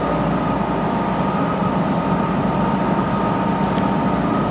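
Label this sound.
room hum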